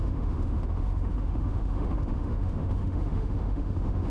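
Steady in-cabin drone of a 1990 Mazda RX-7 GTU cruising at about 50 mph: its 13B rotary engine and road noise, with no change in speed.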